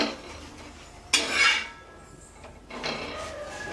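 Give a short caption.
Flat steel spatula pressing and turning a chapathi on a hot black tawa, clinking and scraping against the pan in repeated sharp strikes.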